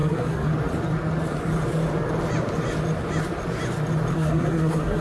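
Steady outdoor background noise with a low hum, and a few short, faint bird calls.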